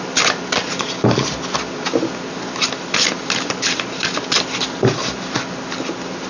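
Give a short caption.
Tarot cards being shuffled and handled.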